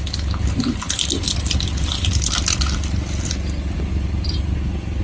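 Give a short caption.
Car engine idling with a steady low hum, while a run of small crackles and clicks comes from under a slowly rolling tyre as it crushes an object.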